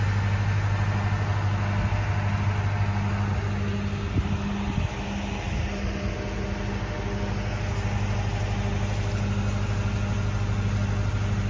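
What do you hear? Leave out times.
Steady low hum of an engine running.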